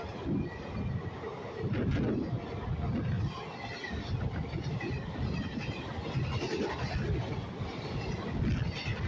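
Express train coaches passing at high speed, about 130 km/h: a loud, continuous rumble with a rapid clatter of wheels over the rail joints. The tail of a horn blast cuts off right at the start.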